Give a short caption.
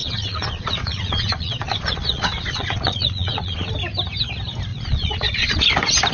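A flock of chickens clucking while they feed.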